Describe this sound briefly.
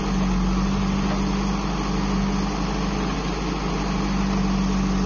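JCB 3DX backhoe loader's diesel engine running steadily while the backhoe arm digs soil.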